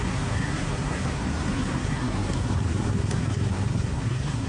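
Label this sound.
vehicle engine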